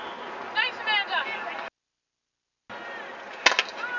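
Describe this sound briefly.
Players' and spectators' voices at a field hockey game.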